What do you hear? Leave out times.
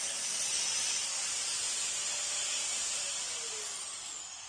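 A small motor whirring with a hiss.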